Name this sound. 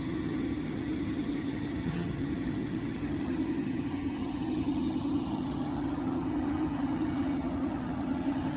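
garbage truck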